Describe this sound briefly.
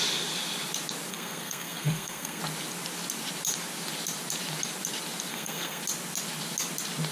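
Irregular sharp clicks, sometimes several in quick succession, of a metal crochet hook knocking against long painted fingernails while double crochet stitches are worked into a magic ring.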